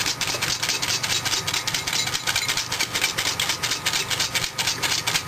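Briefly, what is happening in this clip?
Squeeze wash bottle squirting a jet of rinse liquid into a glass beaker to wash out dark residue.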